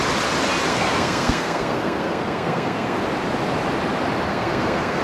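Muddy flash-flood water rushing steadily through a narrow sandstone slot canyon, a constant churning rush of turbulent water.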